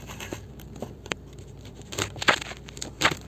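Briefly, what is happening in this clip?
Camera on a pole scraping and knocking over gritty, sand-covered ceiling boards.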